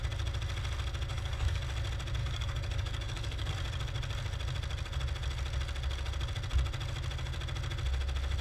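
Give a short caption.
Bernina embroidery machine running steadily, its red cutwork needle punching through the fabric along the cutting line while the hoop moves.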